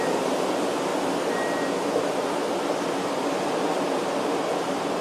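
Forest ambience: a steady, even rushing sound throughout, with a faint, brief high note twice in the first half.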